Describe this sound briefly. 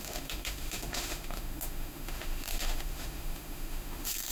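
A Lego sticker sheet crinkling and crackling as fingers handle it.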